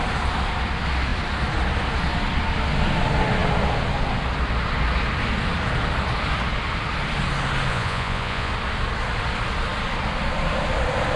cologne, merheim, traffic on highway a3
soundmap nrw: social ambiences/ listen to the people in & outdoor topographic field recordings